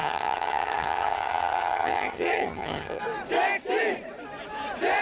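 Cricket spectators shouting and cheering in the stands: one long, held cheer, then a quick run of short, repeated shouts.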